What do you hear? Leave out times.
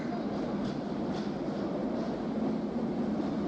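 Rajdhani Express passenger coaches rolling past as the train pulls out: a steady rumble with repeated clickety-clack of wheels over rail joints.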